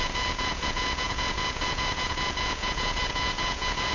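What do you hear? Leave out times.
Steady electrical whine and hiss: a high tone with overtones over constant hiss and a low hum, with faint regular clicking, typical of recording-equipment noise.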